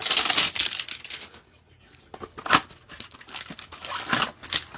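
A Panini Prizm trading-card hanger box being torn open: about a second and a half of continuous tearing and crinkling of the packaging, then scattered crackles and rustles as it is handled.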